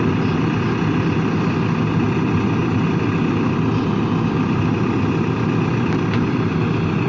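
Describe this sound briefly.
JCB 3DX backhoe loader's diesel engine idling steadily.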